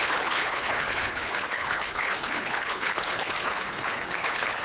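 Audience applauding steadily: dense, even clapping throughout.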